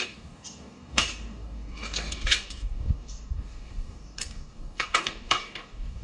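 Metal clicks and clinks at uneven intervals from hands and a spanner working at the blade bolt on a lawn mower's steel blade disc.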